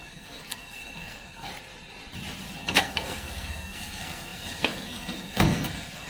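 Moringa (drumstick tree) stems snapping and leaves rustling as sprigs are picked by hand, with several sharp snaps, the strongest about three and five and a half seconds in.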